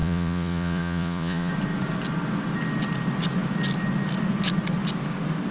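Small, light clicks and ticks of a screw, nut and C-clip being fitted together on a plastic knife sheath, held with a screwdriver while the nut is worked onto the screw, over steady low background noise. The clicks come in irregular clusters, most of them in the middle of the stretch.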